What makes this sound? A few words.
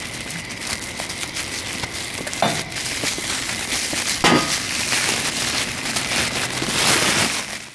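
plastic bag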